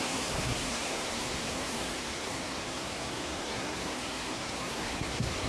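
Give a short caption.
Steady rush of flowing creek water.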